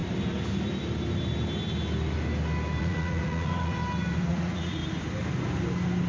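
A steady low mechanical drone over constant background noise, typical of a nearby engine or road traffic, with faint thin high tones coming and going.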